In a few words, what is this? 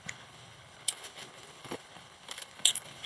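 computer keyboard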